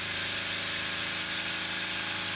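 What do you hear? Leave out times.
P-51 Mustang's Merlin V-12 engine and propeller heard from inside the cockpit on the takeoff roll.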